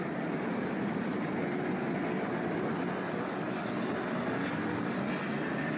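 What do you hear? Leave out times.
A pack of Puch mopeds' small two-stroke engines buzzing together as the group rides off and passes by, many overlapping engine notes rising and falling.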